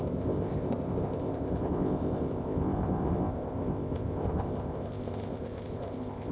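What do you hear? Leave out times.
Steady wind and tyre noise from a road bike riding at about 30 to 40 km/h, heard on a handlebar-mounted action camera's microphone.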